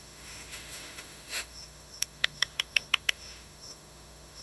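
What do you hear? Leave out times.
Insects chirping steadily in a high, pulsing chorus.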